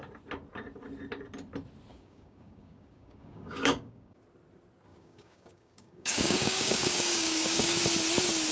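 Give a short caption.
Hammer blows ringing on steel at a bench vise as the old blacksmith's hammer head is worked free of its split handle.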